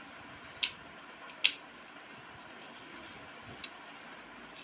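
Two Beyblade Burst tops, Valtryek and Storm Spriggan, spinning on a plastic-lined cardboard stadium floor with a soft steady whir. Three sharp clacks as the tops strike, about a second in, near two seconds and near the end.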